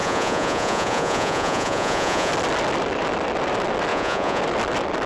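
Loud, steady wind rush buffeting a phone microphone on a moving motorcycle, with the motorcycle's engine and road noise mixed underneath.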